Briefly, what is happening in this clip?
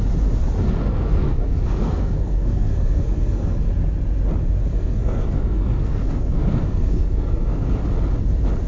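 Car driving along: steady low road and engine rumble mixed with wind buffeting the microphone, with a few faint knocks.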